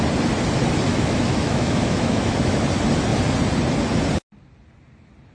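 Loud, steady rush of turbulent whitewater pouring out below a dam barrage's gates. It cuts off abruptly about four and a half seconds in, leaving a much fainter steady rush.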